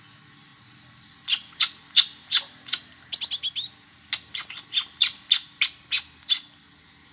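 Young sunbird, the kind Indonesian bird keepers call kolibri ninja, calling with a series of sharp, high chirps about three a second. It starts about a second in, with a quick rattling burst of notes in the middle, and stops a little before the end.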